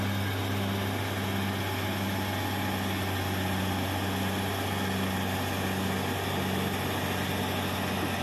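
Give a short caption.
Caterpillar D6R XL bulldozer's diesel engine running steadily with a regular pulsing in its note.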